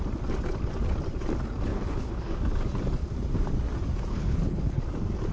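Steady wind buffeting the microphone of a moving motorcycle, a dense low rumble of wind mixed with the bike's running and road noise.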